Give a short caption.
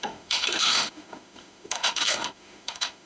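Steel washers and wing nuts clinking and rattling against the bolts and metal drill press table as they are fitted and threaded on by hand to clamp a plywood board.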